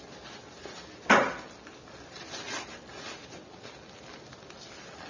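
Paper napkin rustling in the hands as a hot baked polvilho azedo roll is squeezed and broken open, with one sharp, louder noise about a second in and a few softer rustles after it.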